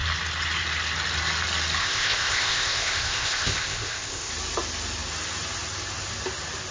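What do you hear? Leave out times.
A stir-fry of eels sizzling loudly in hot oil. The sizzle sets in at once and holds steady, with a low rumble underneath and a few light clicks of the stirring utensil.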